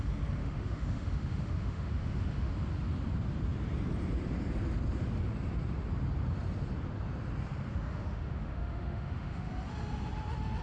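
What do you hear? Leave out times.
Twin brushless electric motors (Turnigy XK3674, 2200 kV) of an RC speed boat whining at speed, fading as the boat runs away, under a steady low rumble of wind on the microphone.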